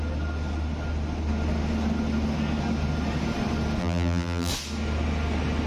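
WAP-5 electric locomotive rolling into the platform and past at slow speed, with a steady deep hum. A short sharp hiss of air sounds a little over two-thirds of the way through.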